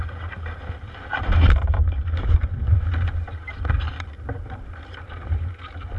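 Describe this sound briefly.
A canoe carried overturned on the shoulders, heard from inside the hull: an uneven low rumble with frequent irregular knocks and thumps as the hull and yoke shift with each stride.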